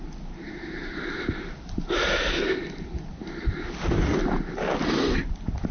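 A person breathing close to the microphone: about four breaths, the last two louder and sharper.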